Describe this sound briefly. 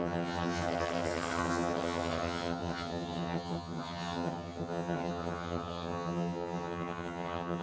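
Radio-controlled model airplane's engine and propeller droning as it flies past.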